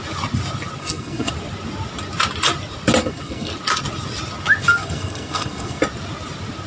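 Cardboard packaging handled as a TV flyback transformer is slid out of its cardboard sleeve: a few sharp crinkles and taps clustered around the middle, over a faint steady high tone.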